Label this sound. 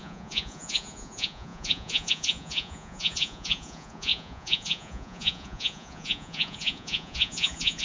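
birds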